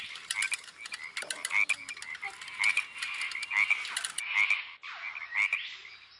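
Frogs croaking: a fast series of short croaks and sharp clicks that thins out and fades about five and a half seconds in.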